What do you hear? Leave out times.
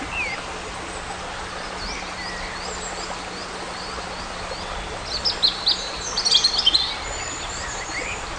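Great tits calling from the nest box.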